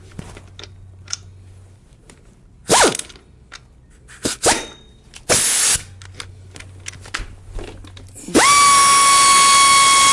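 Pneumatic air ratchet undoing the 14 mm centre bolt of a timing-belt idler pulley. After some handling clicks and a few short bursts, it runs steadily from about three-quarters of the way in, a high steady whine over a hiss of air.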